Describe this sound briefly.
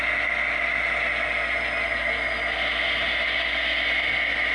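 HO-scale Athearn Genesis SD70ACE model locomotive's Tsunami sound decoder playing a diesel prime-mover sound through its small onboard speaker as the model runs: a steady, thin engine drone with almost no bass.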